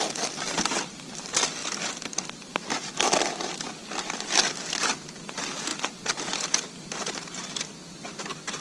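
Aluminium foil crinkling and crackling in irregular handfuls as a foil-wrapped campfire dinner packet is pulled open by hand.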